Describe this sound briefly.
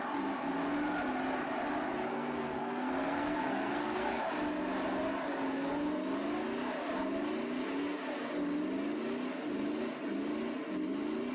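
1998 Dodge Ram 1500's 318 (5.2-litre) V8 held at high revs during a burnout, its pitch climbing and falling back again and again as the rear wheels spin.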